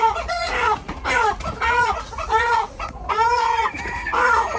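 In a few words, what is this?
chicken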